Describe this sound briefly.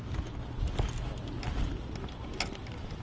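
Light metallic clicks and rattling, scattered irregularly, over a steady low rumble.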